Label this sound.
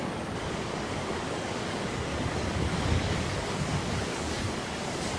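ocean waves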